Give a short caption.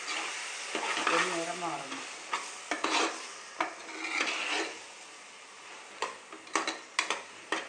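A ladle scraping and knocking against a pressure cooker pot as vegetables are stirred and sautéed in hot oil, over a steady frying sizzle.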